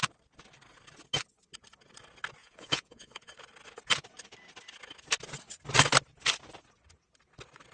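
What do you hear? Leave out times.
Black 2020 aluminium extrusions and M5 steel screws being handled: irregular metallic clicks, clinks and short scrapes, with a few louder knocks as the bars are set down and the screws are fitted into their tapped ends.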